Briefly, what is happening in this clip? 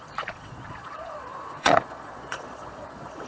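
Canoe paddle strokes through river water from an inflatable canoe.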